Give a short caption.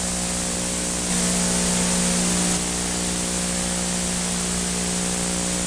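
Steady hiss and low electrical hum: the noise floor of an old broadcast recording, with no commentary.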